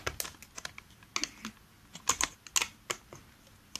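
Plastic Lego bricks being handled: a scatter of faint, sharp, irregular clicks and taps.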